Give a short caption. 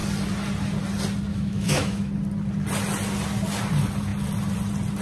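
Clear plastic bag crinkling and rustling as a jacket is pulled out of it and its fabric is handled, in uneven swells, over a steady low hum.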